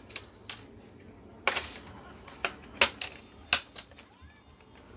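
Irregular sharp plastic clicks and snaps from the plastic screen bezel of a Lenovo G400 laptop being worked loose by hand, with the loudest cluster about two seconds in.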